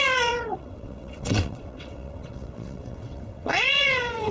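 Tabby kitten meowing loudly twice, each meow rising then falling in pitch, with a single sharp thump between them.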